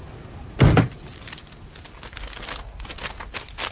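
A door slams shut about a second in, the loudest sound. Then a sheet of paper is torn and crumpled in a run of short rips and crackles that grow busier toward the end.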